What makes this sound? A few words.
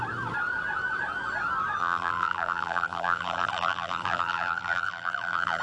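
siren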